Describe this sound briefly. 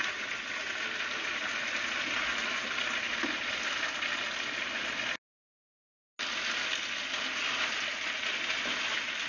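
Mixed vegetables in a thick paste sauce sizzling over high heat in a stainless steel pot while they are tossed with wooden spatulas: a steady frying hiss.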